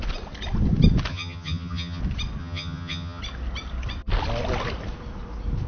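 A bird calling in a fast run of short repeated chirps, about four a second, over a low rumble of wind and water. The chirping stops abruptly about four seconds in.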